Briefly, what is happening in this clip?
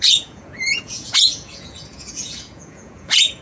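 Javan myna mimicking a lovebird.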